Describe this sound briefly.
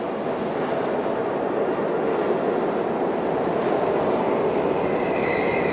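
Subway train running on the track.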